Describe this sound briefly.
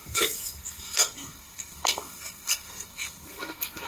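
Irregular light clicks, taps and short rustles of product packaging being handled and opened.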